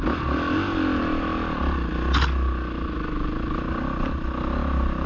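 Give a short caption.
Dirt bike engine revving up and down again and again as it works over rough ground, with stones and parts of the bike clattering and knocking.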